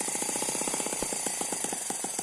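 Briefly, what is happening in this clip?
Eachine ET9 miniature single-cylinder four-stroke gasoline engine running, a rapid, even stream of firing pulses.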